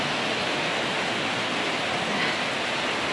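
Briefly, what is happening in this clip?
Steady, even rushing noise in the room, with no distinct events.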